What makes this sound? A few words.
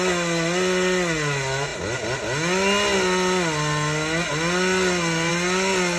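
chainsaw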